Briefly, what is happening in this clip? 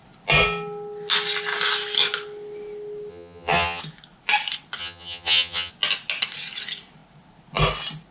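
A knife and spoon scraping shortening out of a metal measuring cup and knocking against the stainless steel mixer bowl, with many quick scrapes and clinks.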